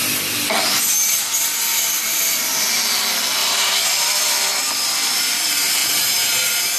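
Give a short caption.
Handheld electric circular saw running and cutting through pine boards, a steady motor whine with the rasp of the blade in the wood.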